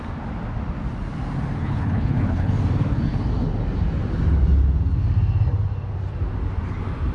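Low engine and road rumble of a vehicle passing on a nearby road. It swells to a peak about four and a half seconds in and then fades.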